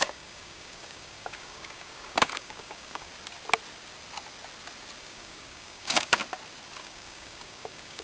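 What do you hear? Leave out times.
Thin plastic packaging crackling and crinkling as it is cut with a pocket knife and pulled apart.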